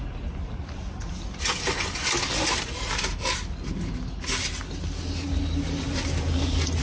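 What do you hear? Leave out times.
Car cabin sounds: a few handling clicks and rustles.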